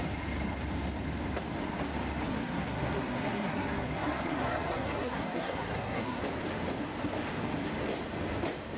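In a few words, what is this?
train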